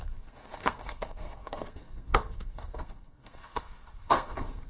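Hands opening a trading-card box and handling its packaging: light rustling with a few scattered sharp clicks.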